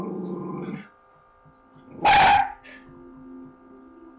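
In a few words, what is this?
dog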